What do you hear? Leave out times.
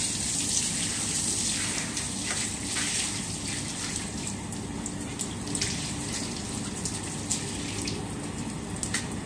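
Water gushing steadily from a garden hose and splashing onto a tiled floor.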